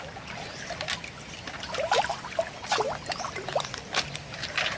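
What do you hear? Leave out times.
Water splashing and sloshing as people wade and move their hands through a shallow creek. It comes in irregular spells over a faint steady trickle.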